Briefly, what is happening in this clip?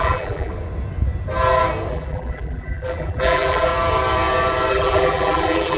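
An approaching passenger train sounds its horn in several blasts.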